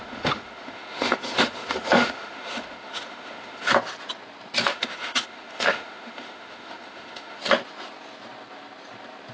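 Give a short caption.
Chef's knife cutting a red bell pepper on a wooden cutting board: irregular sharp knocks of the blade striking the board, some in quick clusters with pauses between, a few much louder than the rest.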